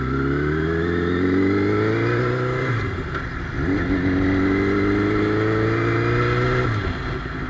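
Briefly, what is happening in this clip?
Motorcycle engine pulling away from a stop and accelerating through the gears.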